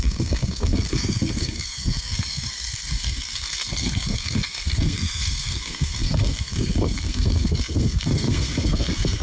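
Beef steaks sizzling on a hot stone slab over a fire, their juices bubbling and spitting on the stone. Irregular low thumps and rumbling run underneath.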